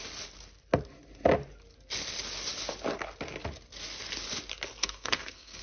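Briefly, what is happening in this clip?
Crinkling and rustling of something being handled, with many small clicks.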